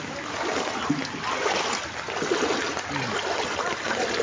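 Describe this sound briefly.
People wading through shin-deep muddy floodwater, their steps sloshing and splashing at irregular intervals over a steady sound of moving water.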